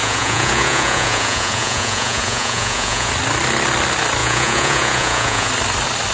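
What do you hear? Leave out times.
Inline four-cylinder, cross-plane Lego vacuum engine running on suction.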